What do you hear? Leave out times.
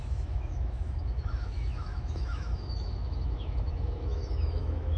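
Birds calling outdoors with many short, high, falling chirps repeated throughout, over a steady low rumble.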